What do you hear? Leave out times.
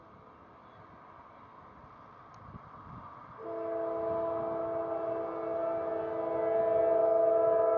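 A CSX diesel locomotive's multi-chime air horn sounds the grade-crossing signal over the low rumble of the approaching train. First comes a long sounding that tapers off. After a pause come a long blast, a brief blast and a final long blast.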